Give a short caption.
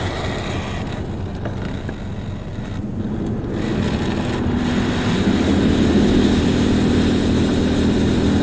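Belanger Saber touch-free car wash spraying tri-foam over the car, heard from inside the cabin.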